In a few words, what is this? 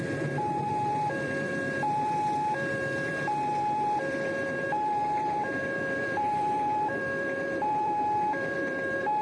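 level crossing alarm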